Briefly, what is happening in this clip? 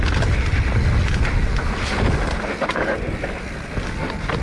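Full-suspension mountain bike (2021 Giant Trance X 29) descending a dirt trail: wind rushing over the microphone, rumbling tyre noise and frequent clicks and rattles from the chain and frame over rough ground.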